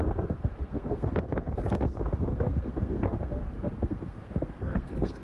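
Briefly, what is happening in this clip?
Wind buffeting the microphone.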